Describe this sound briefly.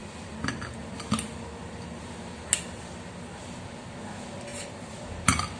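Kitchen scissors snipping soft, sticky pandan glutinous rice dough into pieces.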